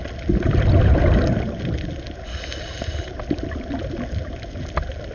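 Underwater ambience: a low, noisy rush of moving water that swells louder about half a second in.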